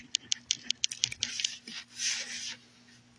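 Fingers tapping quickly on a smartphone touchscreen close to its microphone: a rapid run of light clicks over about two seconds, then a brief soft rustle, over a faint steady hum.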